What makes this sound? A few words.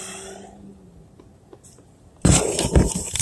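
rustling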